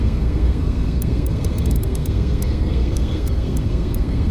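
Wind rumbling steadily on the microphone while a small spinning reel is cranked, giving a scatter of faint, sharp high ticks.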